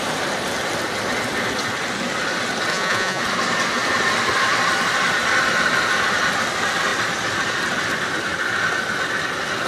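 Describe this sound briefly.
HO-scale model diesel locomotive hauling a train of wagons on the layout.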